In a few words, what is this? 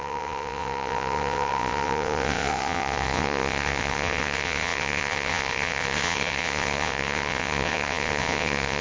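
passenger train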